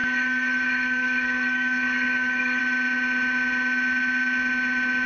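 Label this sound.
drill spindle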